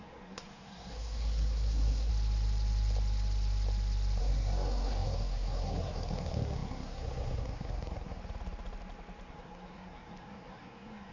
Sound effects > Objects / House appliances
Recorded using a Zoom H1N, using a fidget spinner close to a compressor mic, picking up darker frequencies.
whirl, fidget, spin